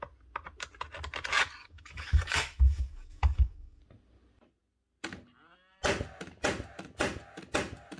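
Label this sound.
nail gun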